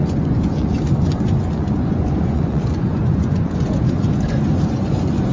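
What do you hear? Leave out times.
Steady low rumble of an airliner cabin in flight: engine and airflow noise at an even level, with faint light clicks over it.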